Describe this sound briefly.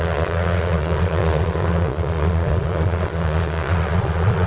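Airbus A330-300's Rolls-Royce Trent 700 turbofans at takeoff thrust during the takeoff roll.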